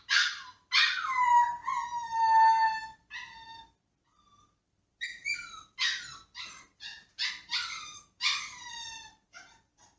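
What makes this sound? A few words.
dog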